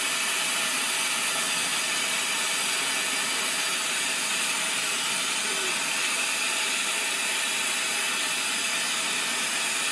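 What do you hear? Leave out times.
Lampworking bench torch burning with a steady, even hiss as glass is worked in its flame.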